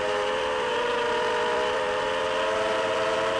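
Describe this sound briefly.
Electric motors and propellers of an FPV drone, picked up by its onboard camera.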